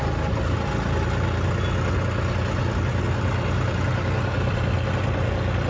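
Farm tractor's diesel engine running steadily under way, heard from the driver's seat, with a strong low hum. It cuts off suddenly near the end.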